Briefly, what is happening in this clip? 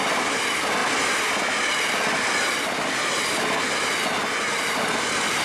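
Container freight train wagons passing close by: a steady rolling rumble, with the wheels clicking in a regular rhythm over the rail joints.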